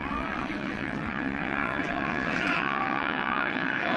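Football stadium crowd noise: a steady din of many voices with no single voice standing out, growing slightly louder.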